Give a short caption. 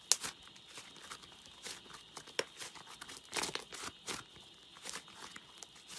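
Thick beige slime being stretched, folded and pulled apart by hand, giving soft crackling and tearing sounds in quick irregular runs, over a faint steady hiss.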